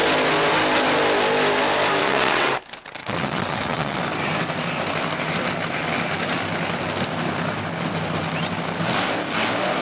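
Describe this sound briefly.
Drag-racing engines at close range: a race car's engine crackles at idle in the pits.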